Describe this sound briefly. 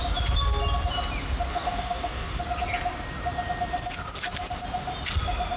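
Outdoor insect and bird ambience.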